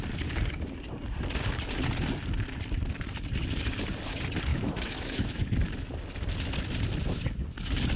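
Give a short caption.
Mountain bike ride heard from a chest-mounted action camera: wind buffeting the microphone and tyres rumbling over dirt and stones, with frequent knocks and rattles from the bike over bumps.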